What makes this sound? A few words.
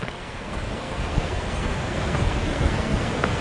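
surf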